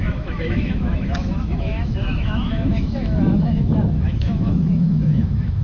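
Indistinct voices of players talking at a distance, over a steady low rumble of wind on the microphone.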